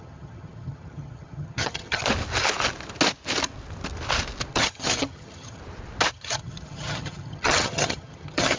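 A shovel blade being stabbed and pried into deep, firm snow to cut out a snow block: a run of sharp, irregular crunches, starting about one and a half seconds in. Before that, a low rumble of wind on the microphone.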